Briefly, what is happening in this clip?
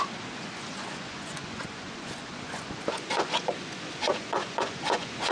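Knife chopping on a cutting board.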